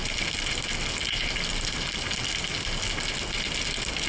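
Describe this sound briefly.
Underwater ambience: a steady faint hiss full of scattered small clicks and crackles.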